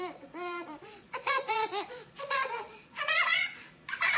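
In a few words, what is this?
child laughter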